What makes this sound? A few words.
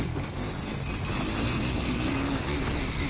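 ATV engine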